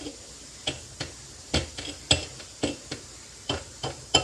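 Rim of an upside-down glass jar mug clicking against a ceramic plate as it is pressed and turned in chili powder to frost it: about ten light, irregular clicks.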